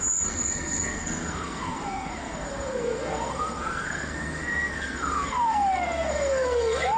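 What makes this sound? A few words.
ambulance siren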